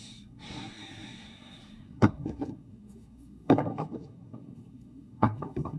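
Small plastic dropper bottles of paint set down one after another on a wooden workbench, making short clusters of sharp knocks, three times. Before the first knocks there is a rustling hiss of about two seconds, and a steady low hum runs underneath.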